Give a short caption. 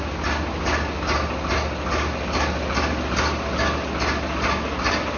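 Diesel farm tractor engine running steadily at low revs.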